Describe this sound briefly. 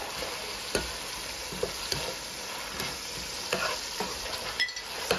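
Tomatoes frying in oil in a metal pot, a steady sizzle, with a metal spoon scraping and clicking against the pot as it stirs them, many times throughout.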